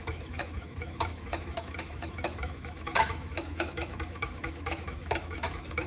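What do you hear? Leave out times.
Wire balloon whisk beating egg-yolk mayonnaise by hand in a stainless steel saucepan, its wires ticking and clicking against the pan.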